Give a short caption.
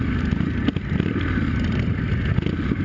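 Motorcycle engine running steadily at low speed, loud and close to the microphone, as the bikes roll slowly along.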